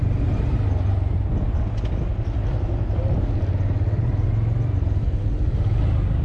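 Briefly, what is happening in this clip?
Motorcycle engine running as the bike pulls away and rides through city traffic.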